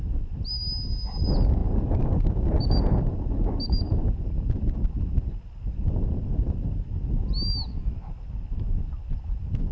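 A high dog-training whistle blown by a gundog handler: one long blast about half a second in, two short pips a second apart, then a short pip that rises and falls near the end. Wind rumbles on the microphone underneath.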